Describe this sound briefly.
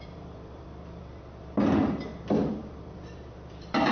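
Stainless steel pots, their glass lids and a glass dish knocking and clinking against each other as they are set into a kitchen drawer. Two sharp knocks come first.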